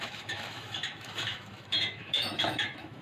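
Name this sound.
wheel spokes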